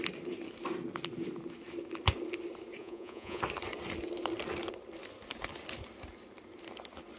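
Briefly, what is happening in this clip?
Handling noise: the denim fabric of a gardener's apron rubbing and brushing close against the microphone.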